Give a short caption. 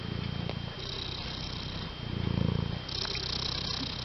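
A domestic cat purring close up.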